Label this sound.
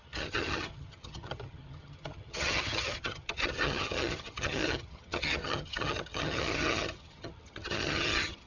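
freezer frost scraping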